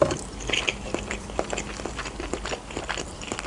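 A person chewing a mouthful of creamy fusilli pasta: wet mouth clicks and smacks, irregular and several a second.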